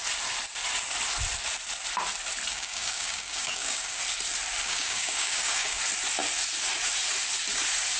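Freshly added masala paste sizzling in hot oil with fried onions in a kadai, stirred with a spatula. A steady frying hiss runs throughout, with a few brief scrapes of the spatula against the pan.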